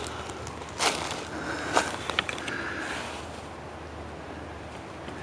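Footsteps crunching through dry leaf litter, about one step a second, falling quiet about halfway through.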